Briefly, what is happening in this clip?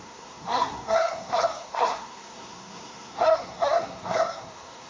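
A dog barking: about eleven short, high barks in quick groups of three or four, with pauses between the groups.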